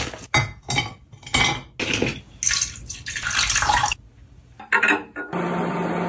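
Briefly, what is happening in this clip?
A plastic zip bag is opened and rice cakes are dropped into a glass dish with a few knocks.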